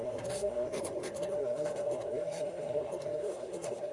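Fountain pen's medium nib writing on paper: faint, light scratching as the words are written, over a faint steady hum.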